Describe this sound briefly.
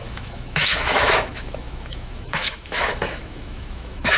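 A spoon stirring chunks of chicken and penne pasta in a large plastic mixing bowl.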